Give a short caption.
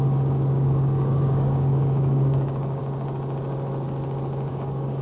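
Helicopter in flight heard from inside the cabin: a loud, steady low drone of rotor and engine.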